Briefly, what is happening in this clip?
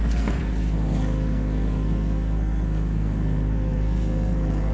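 New Holland Kobelco E50.2 mini excavator's diesel engine running steadily under work.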